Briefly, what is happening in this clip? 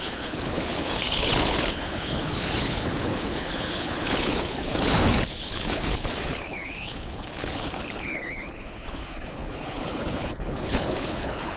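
Wind rushing over the microphone while riding a snowboard down a groomed piste, with the board's edge scraping and hissing over hard-packed snow.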